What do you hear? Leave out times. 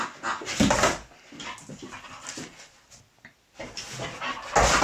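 English bull terrier attacking a cardboard box, scuffling and scraping the cardboard with its nose and paws amid its own close dog noises.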